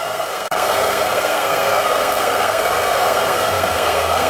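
A steady rushing hiss that jumps louder about half a second in, with a low hum joining near the end; no hammer blows.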